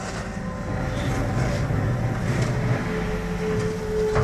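Diesel engine of a Hitachi ZX125W wheeled excavator running, getting louder about a second in, with a steady higher whine joining past the middle.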